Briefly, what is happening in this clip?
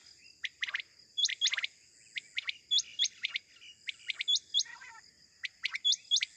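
Quail calling over and over, many short sharp notes in quick groups, with a steady high-pitched insect drone behind them.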